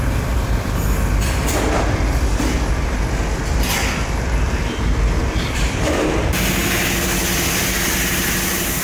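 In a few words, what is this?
compressed air spray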